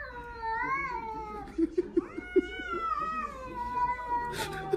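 A cat giving two long, drawn-out meows. The first wavers up and down in pitch; the second is held longer and falls off near the end.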